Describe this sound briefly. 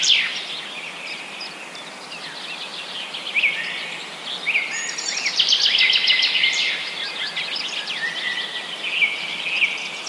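Birds singing.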